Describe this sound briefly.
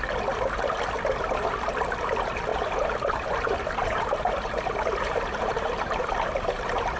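Shallow river water flowing over stones, heard through a camera submerged in the stream: a steady crackling, fizzing hiss of moving water and bubbles.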